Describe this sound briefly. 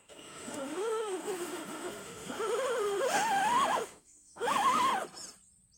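1:10 scale RGT EX86100 rock crawler's brushed 540 motor and geared drivetrain whining in bursts as it crawls over rocky dirt, the pitch sliding up and down with the throttle and stopping between pushes.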